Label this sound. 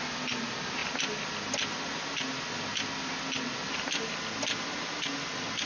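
clock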